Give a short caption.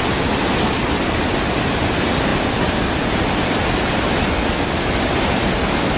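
Mountain creek waterfall: whitewater pouring over boulders, a loud, steady rush of water.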